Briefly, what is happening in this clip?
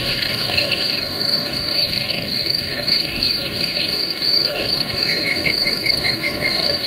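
Insects chirring in a continuous, faint, high-pitched trill, with a few short higher calls mixed in.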